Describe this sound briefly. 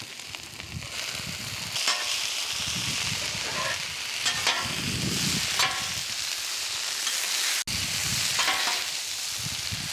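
Salt fish and onions sizzling on the hot steel top of a Blackstone propane griddle, stirred and tossed with two metal spatulas that scrape the steel and clink together sharply several times.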